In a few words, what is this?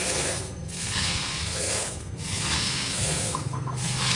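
coffee beans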